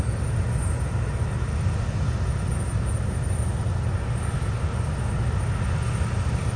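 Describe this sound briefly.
Steady low outdoor rumble.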